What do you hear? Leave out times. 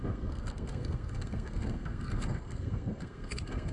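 Wind buffeting the microphone of a camera on a mountain bike ridden at race speed, a steady low rush, with scattered sharp clicks and rattles from the bike on rough trail.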